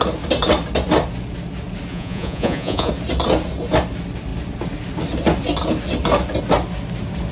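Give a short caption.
Metal wok ladle scraping and clanking rapidly and rhythmically against a steel wok as fried rice is stir-fried over high heat, with the rice sizzling and the gas wok burner's steady low rush underneath.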